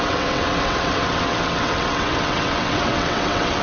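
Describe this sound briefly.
Supercharged 430 cubic inch Dart-block V8 on methanol, with an 8-71 blower, running hard at land-speed pace, its engine note holding nearly steady under heavy wind rush.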